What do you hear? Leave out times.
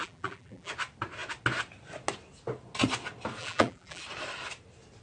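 A plastic card used as a screen-printing squeegee scraping and rubbing, partly against the edge of a plastic paint tray to clear off fabric paint: a string of short faint scratches.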